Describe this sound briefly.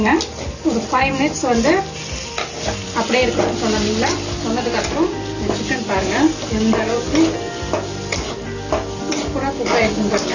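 Metal spoon stirring and scraping chicken pieces around an aluminium kadai while the oil and masala sizzle.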